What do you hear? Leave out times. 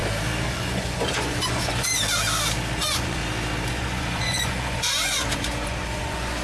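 Hitachi mini excavator's diesel engine running steadily as the arm and bucket work in wet mud. Several brief high-pitched squeaks and sharp clatters come over it.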